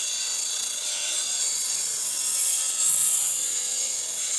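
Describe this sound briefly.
Delta 6-inch bench grinder running with a steady motor hum while a steel lawn mower blade is sharpened on its wheel.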